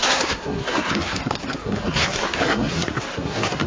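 Handheld camcorder microphone being jostled and carried quickly, with wind buffeting it: a rough, continuous rustle and rumble broken by many small knocks.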